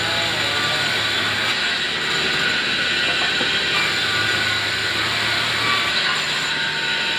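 Vertical band sawmill running and cutting lengthwise through a log: a steady whine and rushing noise from the blade in the wood, over a low motor hum.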